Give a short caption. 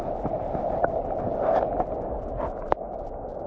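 Rushing waterfall stream.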